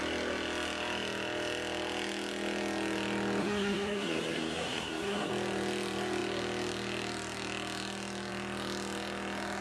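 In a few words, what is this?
truck engine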